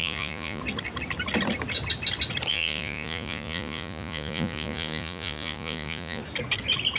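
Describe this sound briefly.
Heron chicks begging in the nest.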